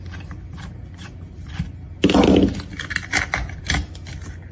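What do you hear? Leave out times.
Irregular small clicks, scrapes and taps of a Phillips screwdriver working screws out of an electric scooter's plastic display housing, mixed with hands handling the plastic parts and wiring.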